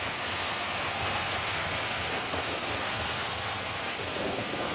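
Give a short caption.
BNSF double-stack intermodal freight train rolling past, a steady rush and rattle of wheels on rail.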